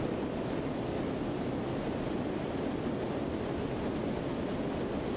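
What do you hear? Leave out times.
Steady rushing noise of airflow aboard a Lockheed C-130 Hercules in flight, unchanging throughout.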